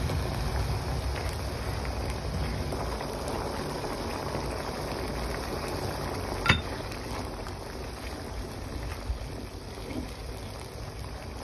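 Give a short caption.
Ground pork and vegetables simmering in their liquid in a nonstick wok, a steady bubbling and sizzling hiss. A few short knocks break it.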